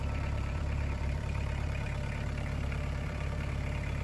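Newly installed marine diesel engine running steadily after its fuel system was bled, its first successful run in the boat.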